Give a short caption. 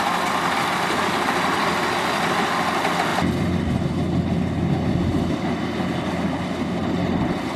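Kubota crawler combine harvester's diesel engine and threshing machinery running steadily while cutting rice.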